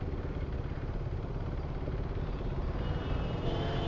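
KTM Duke 390's single-cylinder engine running as the bike rides through slow city traffic, a steady low rumble mixed with road and traffic noise.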